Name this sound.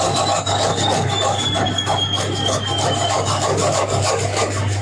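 hacksaw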